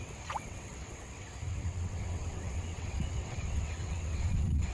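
Steady high insect drone over a low rumble, with a brief falling whistle about half a second in. A loud low buffet or knock on the microphone comes near the end.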